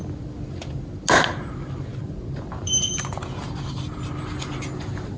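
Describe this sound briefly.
Elinchrom Pro HD studio flash heads cycling.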